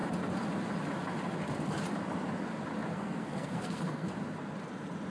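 Road and engine noise inside a moving taxi cab: a steady low rumble.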